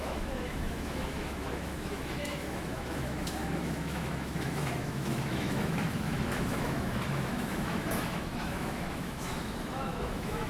Poschiavo Bahnhof - Arrivederci
Rhätische Bahn, Weltkulturerbe, Poschiavo, Puschlav, Südbünden, Die Verabschiedung ist ciao ciao